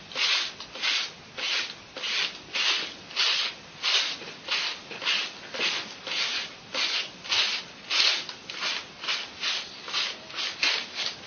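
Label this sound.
sponge on paper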